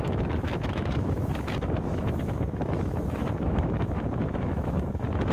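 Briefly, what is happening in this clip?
Wind buffeting the microphone aboard a moving boat: a steady low noise with no breaks.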